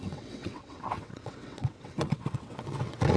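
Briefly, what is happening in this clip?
A Peugeot 407's cabin air filter being pulled out of its plastic housing under the dashboard: plastic scraping, rustling and knocking.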